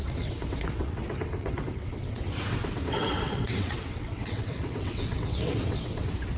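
Bonsai scissors snipping twigs and leaves from an elm bonsai: a few sharp, separate clicks about a second apart, with a brief soft rustle of foliage between them.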